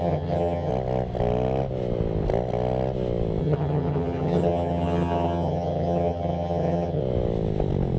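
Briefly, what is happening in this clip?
Small motorcycle engine being ridden hard, its revs climbing and dropping again and again as the rider accelerates and changes gear.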